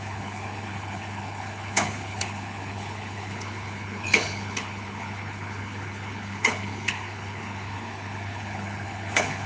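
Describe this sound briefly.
Bamboo satay-skewer machine's electric motor running with a steady hum.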